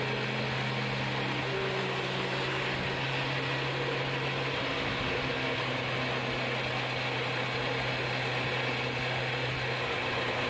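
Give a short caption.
Onboard sound of a 1996 Suzuki GSX-R 750's inline-four engine running at a steady mid-range speed, with wind rushing over the bike.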